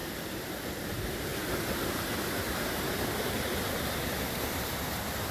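Steady, even rushing noise of falling water from the waterfalls.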